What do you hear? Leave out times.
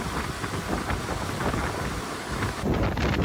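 Wind rushing and buffeting on the camera microphone.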